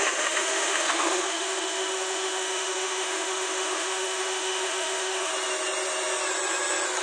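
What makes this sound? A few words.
electric drill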